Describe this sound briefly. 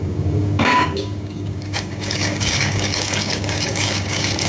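Metal spoon clinking and scraping against a small ceramic bowl, stirring chopped parsley and garlic in oil, in many short irregular clinks.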